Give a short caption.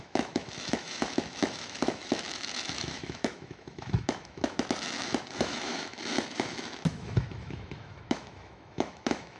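Fireworks going off: a rapid, irregular run of sharp bangs and crackles, with stretches of dense crackling hiss.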